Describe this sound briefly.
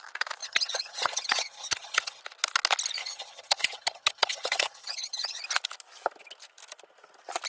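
Packaging being handled as a box is unboxed: paper and plastic rustling and crinkling, with many quick sharp crackles and clicks.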